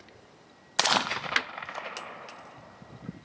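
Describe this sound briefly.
Suppressed 300 Blackout AR rifle firing subsonic rounds through a Rugged Razor suppressor.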